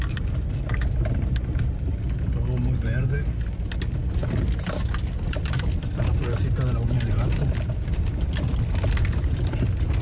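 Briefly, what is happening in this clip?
Car driving slowly over a rough, rocky dirt road, heard from inside the cabin: a steady low rumble from the tyres and engine, with frequent knocks and rattles as stones hit the tyres and the body shakes.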